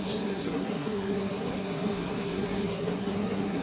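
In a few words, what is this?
bird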